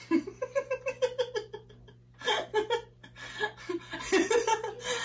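A woman giggling in quick, high-pitched runs of short laughs, in fits that start about half a second in and come again twice. A steady low hum runs underneath.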